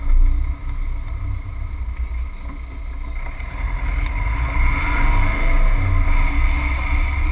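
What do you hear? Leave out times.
Subaru Forester driving, heard from inside the cabin: a steady low rumble of its flat-four engine and tyres on the road, with faint higher tones that drift in pitch now and then.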